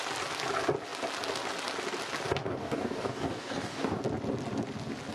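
Rain falling on a sailing yacht and its canvas cockpit cover, with thunder rumbling low from about half a second in. The rain's hiss thins about two and a half seconds in while the low rumble goes on.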